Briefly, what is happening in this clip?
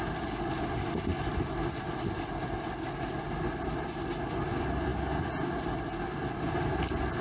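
A vehicle's engine idling with a steady low rumble.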